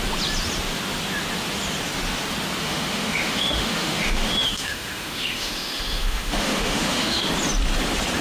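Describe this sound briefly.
Small birds chirping and twittering throughout, over outdoor background noise, with scattered scrapes and a few sharp knocks of a hand trowel working soil.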